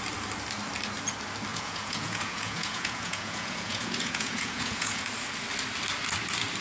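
Model train running on the layout track, its coach wheels clicking irregularly over the rail joints over a faint steady hum and hiss, with a few louder clicks near the end.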